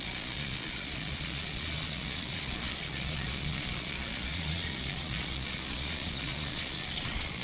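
Electric tattoo machine buzzing with a low, steady hum that strengthens and eases in stretches, with a couple of faint clicks near the end.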